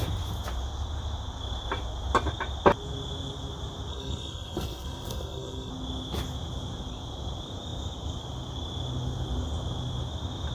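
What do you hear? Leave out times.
Steady high chorus of crickets, with a few sharp knocks and clanks now and then.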